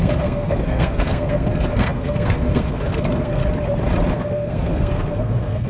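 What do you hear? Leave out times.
Hitachi 14-tonne excavator working, its diesel engine running steadily under load.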